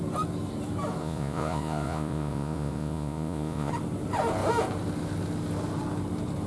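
A steady, low engine drone runs throughout. Over it come several short animal calls that bend up and down in pitch, near the start, in the middle and near the end.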